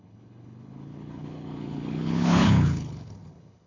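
A motorcycle engine revving. The sound builds steadily to a loud peak about two and a half seconds in, then quickly dies away.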